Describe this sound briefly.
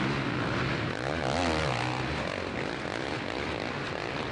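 Motocross bike engines revving and running on a dirt arenacross track, their pitch rising and falling as riders open and shut the throttle.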